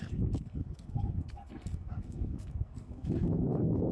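A rock being handled and shifted in wet mud by hand: scattered clicks and wet squelches, with a louder stretch of scraping and squelching near the end.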